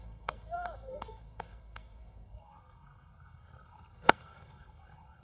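A golf club striking the ball off fairway turf about four seconds in: one sharp, loud crack. Before it comes a regular ticking, about three a second, in the first half, with faint bird calls.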